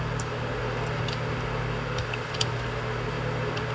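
Steady low electrical hum under a background hiss, with a few faint, short clicks of keyboard keys being pressed.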